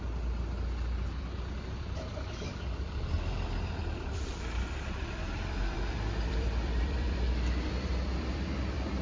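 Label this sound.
truck engine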